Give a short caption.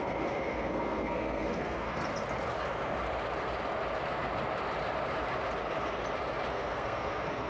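Steady running noise inside a VIA Rail LRC passenger coach at speed: wheels rumbling on the rails, with faint scattered clicks from the track.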